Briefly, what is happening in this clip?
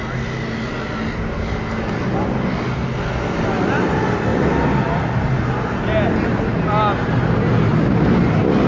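Motorcycle engine passing close by.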